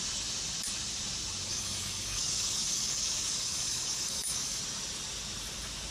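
Two sharp snips of black-handled scissors cutting through lemon basil flower stems, about three and a half seconds apart, over a steady faint hiss.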